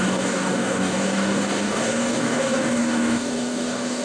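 Tractor engine running steadily while the slurry tanker behind it sprays from its rear spreader, a dense hiss over the engine note. The engine pitch steps up slightly about one and a half seconds in, and the sound drops abruptly in level about three seconds in.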